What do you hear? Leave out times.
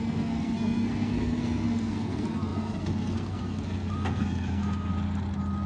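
Motor grader's diesel engine running steadily under load.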